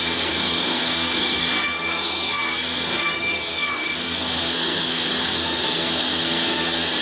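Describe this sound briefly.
Table saw running with a steady high blade whine while wooden pieces are crosscut on a sled, the cutting noise swelling and easing with each pass.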